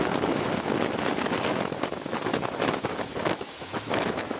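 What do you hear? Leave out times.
Tow boat's engine running steadily under way, with water rushing in its wake and wind buffeting the microphone.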